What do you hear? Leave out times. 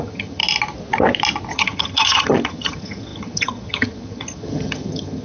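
Close-miked gulping as a person drinks from a glass mug.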